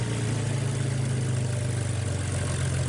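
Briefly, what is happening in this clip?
Car engine running steadily, starting with a rushing whoosh.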